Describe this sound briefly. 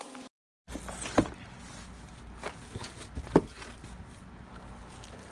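Cardboard shipping box being opened and its packing handled.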